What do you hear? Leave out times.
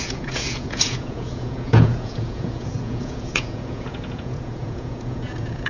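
Brusho watercolour crystals shaken from their small plastic pot.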